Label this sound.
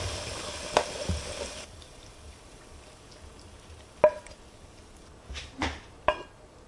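frying food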